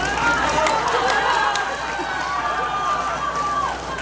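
Seated audience voices calling out and talking over one another, with a long drawn-out call about three seconds in and scattered handclaps, as applause dies down and picks up again.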